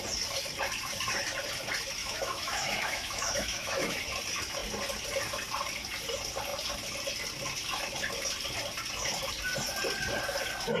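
Water trickling and dripping with many small ticks, over a steady high hiss. About ten and a half seconds in there is one brief, louder knock.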